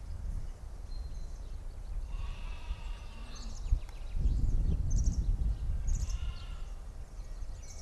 Parco del monte Pellegrino Palermo (ROMANSOUND)
pecorella e montone al pascolo (edirol r-09hr)